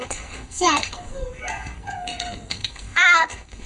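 A toddler's voice: short wordless babbling and calls, with one loud, high squeal about three seconds in.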